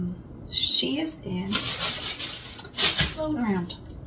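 A woman's voice speaking quietly in a few short phrases, with brief hiss-like noises between them.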